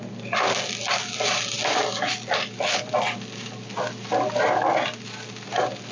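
A wooden spoon stirring and scraping rice around a nonstick frying pan in quick, irregular strokes, the rice sizzling as it is sautéed in pork fat, over a steady low hum.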